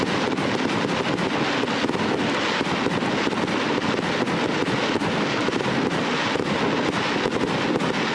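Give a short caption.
Fireworks display: a loud, dense, unbroken crackling and hiss from ground fountains and glittering shells, with no single big bang standing out.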